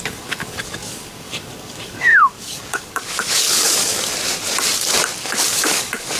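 A Bắc Hà puppy gives one short high whine that falls in pitch while it is picked up and held, followed by handling noise: rustling of fur and clothing with scattered clicks and taps.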